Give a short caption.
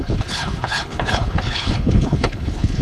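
Wind rumbling on the microphone, with scattered knocks of a knife and pineapple against a plastic cutting board.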